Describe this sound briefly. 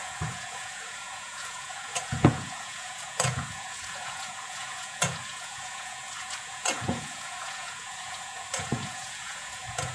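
Ground-meat mixture being stirred with a plastic rice paddle in a stainless steel bowl: irregular knocks and scrapes of the paddle against the bowl.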